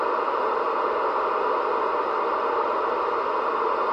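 CB radio static: steady hiss from the radio's speaker between transmissions, with a faint steady tone underneath.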